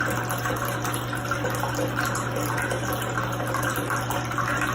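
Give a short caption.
Tabletop rock-tier water fountain: water steadily trickling and splashing down its tiers into the basin, over the low steady hum of its small electric pump.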